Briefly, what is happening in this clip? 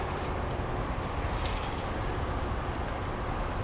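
Steady low rumble of outdoor city background noise.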